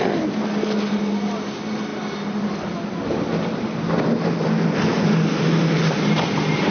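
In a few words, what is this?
boat engine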